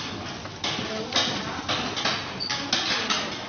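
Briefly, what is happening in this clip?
Cast-iron bubble waffle (egg waffle) iron clanking as it is closed and handled: a quick run of sharp metal knocks and clacks.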